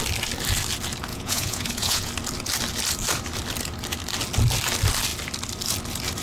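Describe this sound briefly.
Trading-card pack wrappers being torn open and crinkled, with dense sharp crackles and a few low thumps as boxes and cards are handled.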